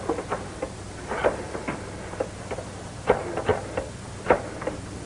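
Telephone being dialed: a string of light, irregular clicks over a steady soundtrack hiss.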